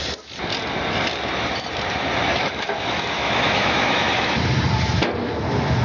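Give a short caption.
A heavy truck's diesel engine running, with scattered metal clanks and knocks as tie-down chains are pulled off a lowboy trailer.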